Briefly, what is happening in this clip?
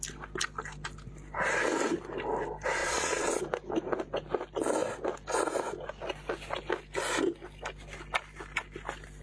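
Close-miked eating of spicy instant noodles with fresh chili rings: wet chewing and crunching clicks throughout.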